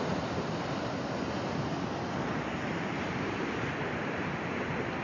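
Muddy floodwater from a heavy-rain flash flood rushing past in a fast, swollen torrent: a steady, even rushing noise.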